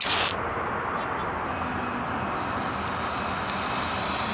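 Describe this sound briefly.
Close-up handling sounds. First a run of sharp cracks and clicks as pill tablets are crushed.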